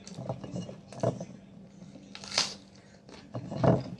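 Eating sounds: a man chewing a mouthful of food and a metal fork clinking on a ceramic plate. A few short louder mouth noises stand out, one hissy about halfway through and one deeper near the end.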